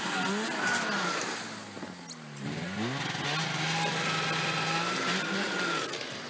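Snowmobile engine revving up and down as the sled is ridden off. The pitch climbs and drops several times, with a steady stretch in the middle.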